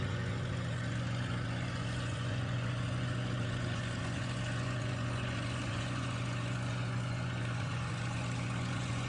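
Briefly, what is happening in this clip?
Antique farm tractor engine running steadily at one constant speed.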